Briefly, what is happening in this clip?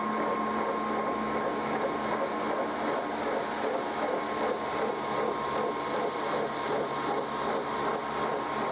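Forrest Manufacturing Model 2054 vertical-blade bandsaw, blade running at about 3,000 feet per minute, cutting steadily through a large urethane block as the traveling table is pushed through, with a steady high whine over the cutting noise.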